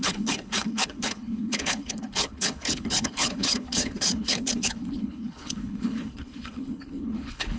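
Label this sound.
ratchet wrench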